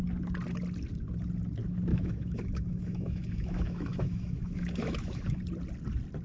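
Waves lapping and slapping against a bass boat's hull, with wind on the microphone, under a steady low motor hum that stops near the end.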